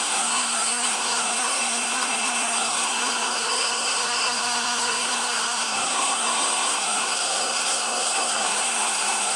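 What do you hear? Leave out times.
CNC portal router milling out a part: the spindle's steady high whine and the cutter's noise.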